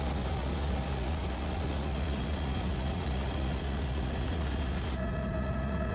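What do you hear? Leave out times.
Helicopter in flight heard from inside the cabin: a steady, deep drone from the rotor and engine.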